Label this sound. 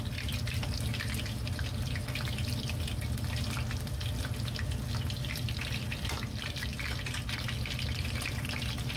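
deep frying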